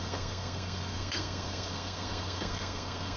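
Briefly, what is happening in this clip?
Scattered light metal clicks and clinks as the air-injection tubing is worked loose by hand in the engine bay, over a low steady hum.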